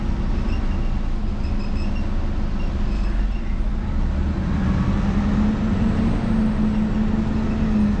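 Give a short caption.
2004 Gillig Advantage transit bus heard from inside the passenger cabin while under way: its drivetrain hum rises and falls in pitch several times as the bus speeds up and slows, over steady road noise.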